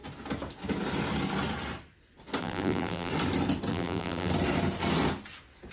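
A large cardboard box being torn open: packing tape and cardboard ripped in two long tearing stretches, the second one longer.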